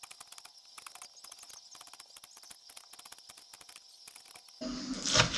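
Kitchen knife chopping green onions on a plastic cutting board: a run of quick, light taps several a second, with a few louder knocks near the end.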